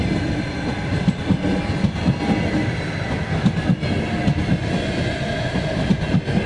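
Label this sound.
passenger train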